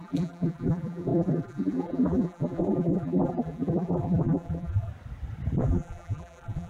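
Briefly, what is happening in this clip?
Wind buffeting the microphone in irregular gusts, a loud low rumble that comes and goes with brief lulls.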